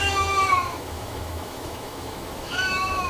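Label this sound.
cat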